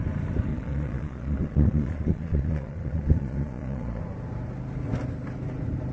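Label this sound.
tractor engine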